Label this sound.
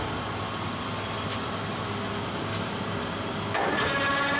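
lathe turret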